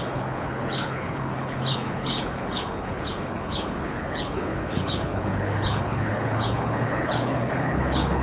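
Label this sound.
bird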